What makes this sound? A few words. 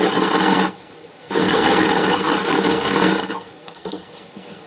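sewing machine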